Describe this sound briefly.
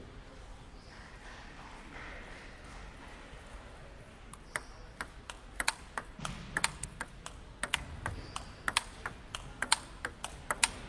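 Table tennis ball being hit back and forth in a warm-up rally, sharp clicks off the paddles and the table. There are two spells of quick, uneven hits with a short pause between them.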